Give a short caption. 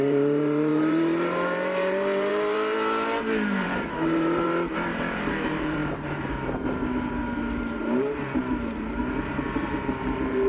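Ferrari Mondial 3.2's V8 through a custom exhaust, heard from inside the cabin under acceleration.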